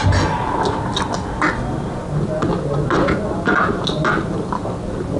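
Eating sounds from a shared meal of noodles: chewing and mouth smacks, with a scatter of short clicks from forks against the serving tray.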